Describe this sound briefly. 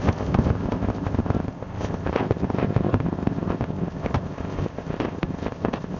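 Aprilia Pegaso 650 Strada's single-cylinder engine running steadily while riding, mixed with wind rushing over the microphone.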